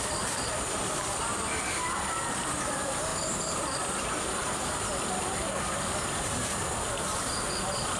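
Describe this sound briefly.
Steady high-pitched insect buzz.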